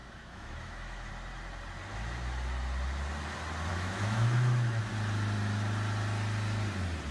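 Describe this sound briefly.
Opel Vectra C's 1.9 CDTI four-cylinder turbodiesel running just after a start.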